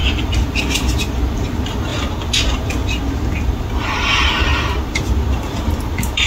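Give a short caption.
Chisel-tip felt marker stroking across paper.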